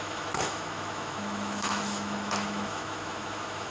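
A few faint clicks in a quiet room: one sharp click about half a second in, two softer ones later, with a low steady hum for about a second and a half in the middle.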